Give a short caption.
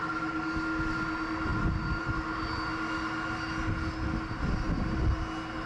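Airliner jet engines on an airport apron: a steady loud roar with a constant hum and a high whine, over a low rumble.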